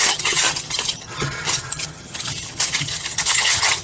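Shiny wrapper of a Panini Chronicles baseball card pack being torn open and crinkled by hand, in a series of short, irregular rips and crinkles.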